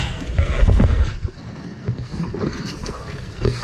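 Wind buffeting the microphone over the noise of a fishing boat at sea, with a heavy rumbling gust about half a second in and a few scattered knocks.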